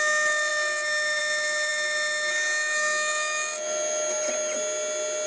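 Xhorse Dolphin XP005 key cutting machine's spindle whining at a high pitch as its 2.5 mm cutter mills a HON66 Honda key blank. The whine changes tone about two and a half seconds in and again about a second later.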